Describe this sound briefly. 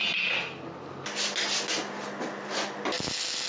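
Metalworking workshop sounds in short cuts one after another: a run of sharp taps and knocks, a dull thump, stretches of hiss, and a steady hum from a running tool.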